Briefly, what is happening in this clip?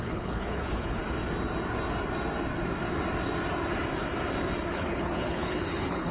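Boeing 767-300 twin-jet airliner flying low on landing approach: a steady, loud jet engine rumble with whining engine tones.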